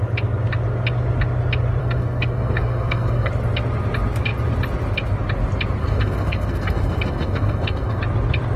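Truck engine running steadily at low speed as heard inside the cab, a low even drone, with a light regular ticking about three times a second.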